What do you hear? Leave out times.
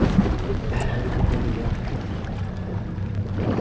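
Steady low hum of a boat's motor running, with wind and sea noise around the boat, and a few sharp knocks.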